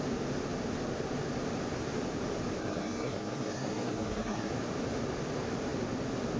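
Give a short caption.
Steady, loud running noise heard inside a moving AC09B metro car, the rumble of wheels on rail filling the cabin.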